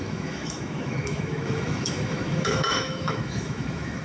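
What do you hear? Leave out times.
Glass dessert bowls clinking, with a ladle tapping against them as a thick dessert is served. A few light taps.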